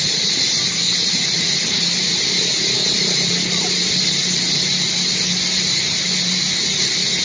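Steady, unbroken drone of insects, high-pitched and even in level.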